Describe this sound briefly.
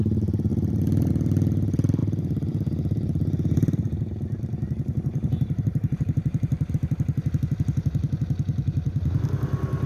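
Small 125 cc single-cylinder go-kart engine running with an even pulsing beat.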